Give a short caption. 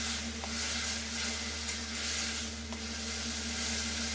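Freshly added grated tomato sizzling in hot oil in an iron kadai while a metal spatula stirs and scrapes it through the frying onion mix, with a few sharp clicks of the spatula against the pan later on.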